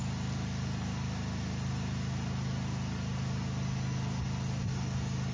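A steady low machine hum with no change in level.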